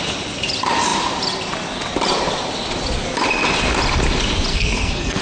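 Tennis ball struck by rackets during a doubles point: three sharp pops, about a second apart, as the serve, return and next shot are hit. A low rumble rises near the end.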